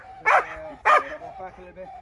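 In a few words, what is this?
dog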